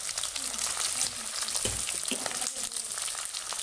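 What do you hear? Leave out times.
Chopped duck meat sizzling in hot mustard oil in a kadai over a high flame, a steady high hiss. Now and then it is stirred, with short scrapes and knocks against the pan.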